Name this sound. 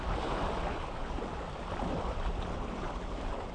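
waves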